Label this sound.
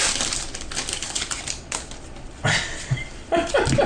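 card pack wrapper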